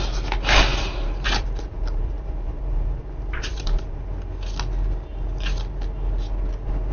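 Pages of a small paperback guidebook being flipped through by hand: a series of brief, faint paper rustles, the loudest a little over half a second in.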